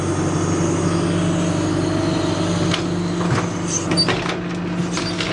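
John Deere 310SE backhoe's diesel engine running steadily, with a few sharp knocks in the second half as split firewood pieces drop from the backhoe-mounted splitter into a wooden trailer.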